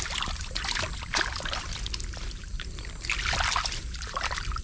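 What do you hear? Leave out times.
Shallow muddy water splashing and sloshing in irregular bursts as a hand works in a small pool and a hooked frog thrashes in it.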